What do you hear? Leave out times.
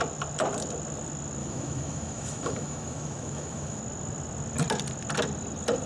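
Socket ratchet on the 12 mm strut-bar nuts: scattered metal clicks and clinks of the ratchet and socket.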